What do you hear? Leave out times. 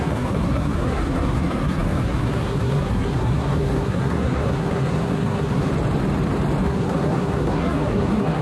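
Standard combine harvester running steadily under load while it cuts and threshes paddy: a loud, even machine noise with a steady engine hum underneath.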